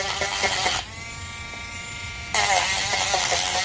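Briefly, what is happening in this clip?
A rotary tool spinning a sanding wheel, grinding old glue off an RC tire's rim and bead.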